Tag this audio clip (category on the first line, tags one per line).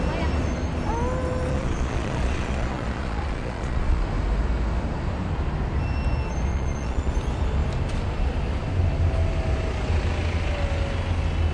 Soundscapes > Urban
Busy
Ambience
Day
Transport
Multichannel
2OA
O2A
City
Spatial
Walking
Free
Cars
Binaural
Street
Immersive
City-Ambience